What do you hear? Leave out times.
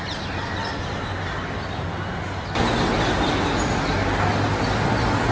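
Crows cawing repeatedly over a steady background of street noise.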